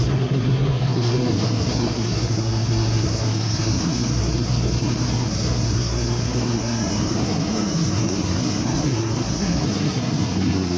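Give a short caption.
Cummins ISL diesel engine of a 2006 New Flyer D40LF transit bus running under way, heard from inside the bus over steady road and tyre noise.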